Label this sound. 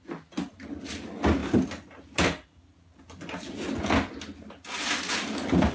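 freezer drawer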